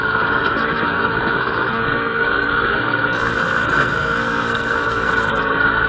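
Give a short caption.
Dirt bike engine idling steadily.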